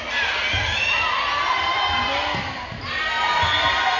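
A series of dull thuds from a volleyball being hit and players moving on a hardwood gym floor during a rally, with spectators' and players' voices calling out.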